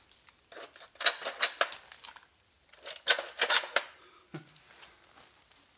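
Hungry Hungry Hippos game's plastic hippos clacking as their levers are pressed: two bursts of rapid sharp clacks, the first about half a second in and the second about three seconds in.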